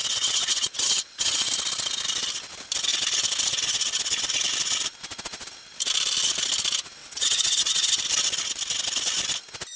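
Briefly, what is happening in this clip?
Wooden plank tabletop being sanded.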